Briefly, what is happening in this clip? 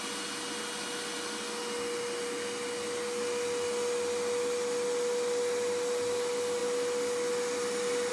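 Canister vacuum cleaner running steadily.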